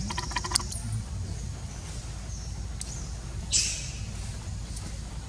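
Forest ambience: a quick run of clicky chirps within the first second and a brief hiss like a rustle just before four seconds, over a steady low rumble.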